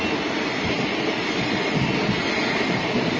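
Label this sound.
freight train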